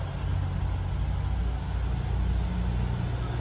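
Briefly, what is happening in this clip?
Taiwan Railways DR3100 diesel multiple unit pulling out of the platform: its underfloor diesel engines run with a loud low drone, under the steady rumble and rush of the cars rolling over the rails.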